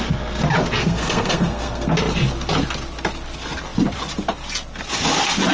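Light knocks and rustling as packs of rags and absorbent pads are handled and stowed in a storage cabinet, with a louder rustle near the end, over a low steady hum.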